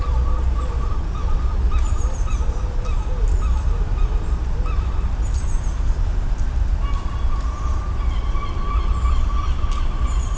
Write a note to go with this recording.
Trinity college, A lovely nice place, after the rain....and summer graduating. The tourists are gone, maybe a few students are still here. Recording devices : Sound device mix pre 6 + 2 primo EM172 AB 30 cm setup.